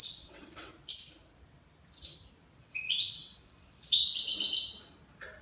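Caged European goldfinch singing: four short, high, bright phrases about a second apart, then a longer trilled phrase from about four seconds in.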